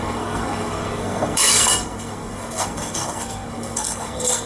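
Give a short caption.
Steel spoon stirring and scraping a gram flour, Horlicks and ghee mix in a stainless steel pot, with a few sharp metal clinks against the pot.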